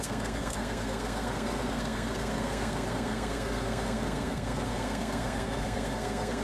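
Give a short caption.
The diesel engine of a T-150K wheeled tractor idles steadily just after starting, heard from inside the cab. It is warming up while the air-brake system builds pressure.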